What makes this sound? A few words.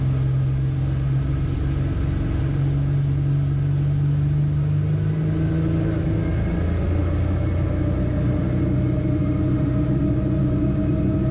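boat engine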